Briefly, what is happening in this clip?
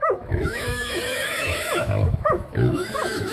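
Young wild hogs caught by hog dogs, squealing over and over in long, high-pitched screams with short breaks between them.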